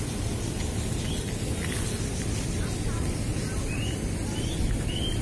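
Steady low rumbling outdoor noise, with a bird repeating a short rising chirp about four times in quick succession near the end.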